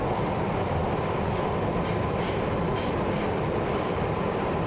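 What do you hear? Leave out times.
Nagoya Municipal Subway N1000 series electric train with IGBT-VVVF inverter control, heard from inside the car.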